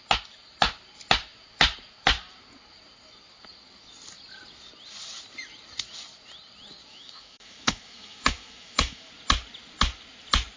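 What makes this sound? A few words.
hatchet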